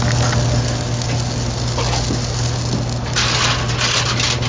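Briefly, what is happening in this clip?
Squash sizzling on the cast-iron grate of a charcoal grill, a steady hiss.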